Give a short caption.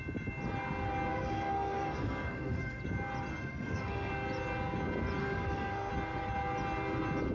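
Diesel locomotive horn of an approaching CN freight train, not yet in sight, sounding long blasts for a grade crossing over the steady ringing of crossing warning bells.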